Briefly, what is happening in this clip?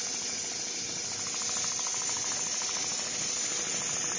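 CNC pattern sewing machine stitching leather, its motor giving a steady hum under a loud steady hiss.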